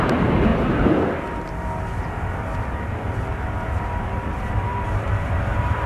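Jet airliner engine noise, loud at first, dropping off sharply about one and a half seconds in. A quieter steady low rumble with faint thin steady tones remains.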